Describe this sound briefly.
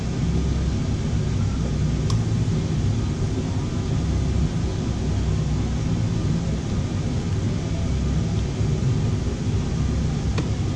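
Steady, loud rumbling noise with a hiss over it, running without a break, and a few faint clicks.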